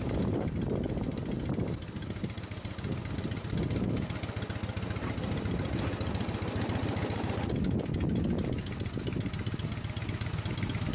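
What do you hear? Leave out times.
Wickham rail trolley's engine running steadily.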